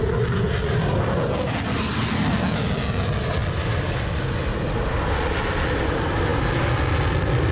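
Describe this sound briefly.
Aircraft engine noise from an airshow display flight: a loud, continuous rushing roar whose tone sweeps up and down as the aircraft passes.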